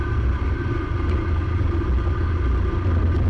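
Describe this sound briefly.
Predator 212 single-cylinder four-stroke engine running steadily as the small car drives over rough ground, with a low rumble and a steady high whine.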